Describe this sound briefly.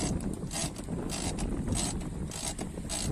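Big-game trolling reel cranked under load as line is won back on a hooked yellowfin tuna.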